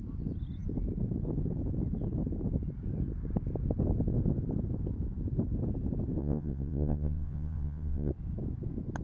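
Wind buffeting the microphone, a steady low rumble. A sharp click a little past eight and a half seconds in.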